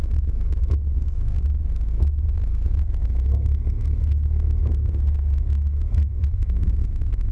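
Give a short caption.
Steady low engine and road drone heard from inside a moving vehicle's cab as it drives along a wet road.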